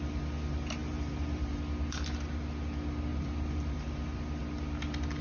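A few sparse small clicks and pops, the loudest about one and a half seconds in, from a stick being worked into slime in a small plastic tub. A steady low hum runs underneath.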